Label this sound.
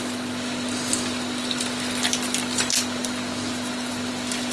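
knife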